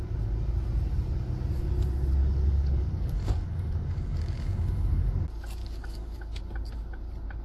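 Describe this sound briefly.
Car driving on a road, heard from inside the cabin.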